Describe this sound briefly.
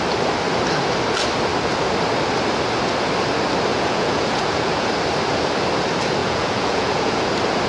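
Steady rushing of running water, even and unchanging.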